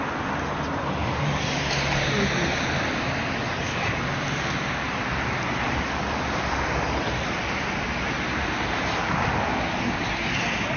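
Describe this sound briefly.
Steady city road traffic, cars and trucks running.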